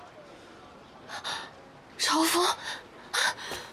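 A person gasping, in three bursts: a faint breath about a second in, a louder gasp with a voiced cry halfway through, then a short sharp intake of breath near the end.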